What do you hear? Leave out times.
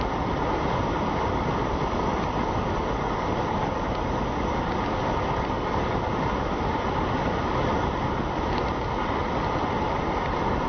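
Loud, steady wind rush buffeting the microphone of a camera on the handlebars of a road bike descending fast, mixed with road rumble from the tyres.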